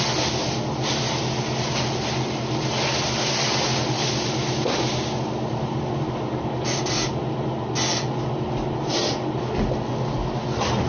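Steady low electrical or mechanical hum with hiss, broken by a few short clicks and bumps.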